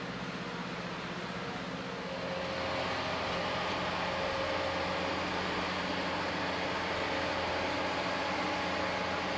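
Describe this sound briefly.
Engine of the heavy multi-wheeled transporter carrying a space shuttle orbiter, running with a steady drone and a steady whine over it.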